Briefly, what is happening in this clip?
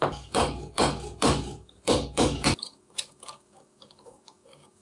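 Corroded threads of a rusty bolt and nut on a cast-iron rebar cutter grating as the fastener is turned off: about eight short, gritty scraping strokes in quick succession.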